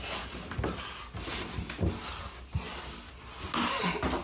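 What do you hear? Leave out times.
A plastic laundry basket is shoved step by step up bare wooden stairs, with hands and knees landing on the treads.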